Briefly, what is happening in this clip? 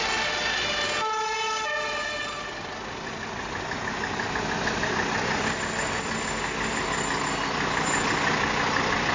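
Convoy of fire trucks driving past, their heavy diesel engines and tyres running steadily.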